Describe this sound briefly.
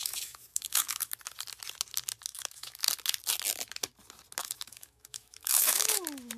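Foil Pokémon booster pack wrapper crinkling and crackling as it is worked by hand.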